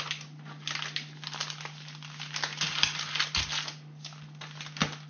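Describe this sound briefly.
Pokémon trading cards and crinkly plastic packaging being handled and pushed around on a wooden desk.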